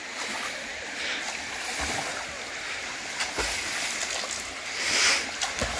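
Water splashing and sloshing as a swimmer kicks through a river pool, swelling louder for a moment near the end.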